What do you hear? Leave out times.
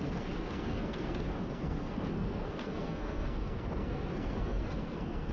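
Fast-flowing river rushing steadily, with wind buffeting the microphone.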